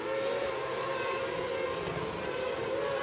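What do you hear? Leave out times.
A pack of winged micro sprint cars running laps on a dirt oval. Several engine notes overlap in a steady drone whose pitch wavers gently up and down, with no hard revving.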